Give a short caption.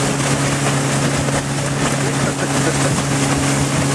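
Outboard motors running steadily at planing speed, a constant unchanging drone, with wind buffeting the microphone and water rushing past the hull.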